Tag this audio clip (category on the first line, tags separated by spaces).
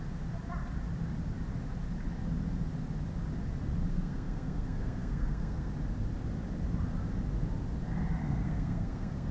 Soundscapes > Nature
Dendrophone field-recording